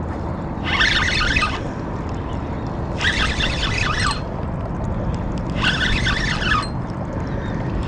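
Spinning reel being cranked in short bursts, about a second of winding roughly every two and a half seconds, four times, the reel's gears whirring as the lure is worked back.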